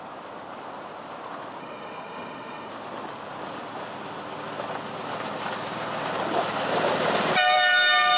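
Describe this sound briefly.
A 7¼-inch gauge miniature train, hauled by a diesel-outline locomotive, running past, its wheels rumbling and clattering on the track.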